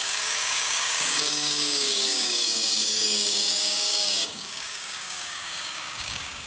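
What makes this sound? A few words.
angle grinder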